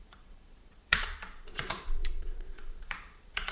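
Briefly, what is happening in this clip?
Computer keyboard being typed on.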